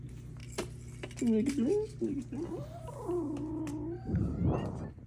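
A black kitten's tiny growl: a few short calls that bend up and down, then a longer held, wavering one. It is an angry, defensive reaction to having something taken away from it. A short noisy burst follows near the end.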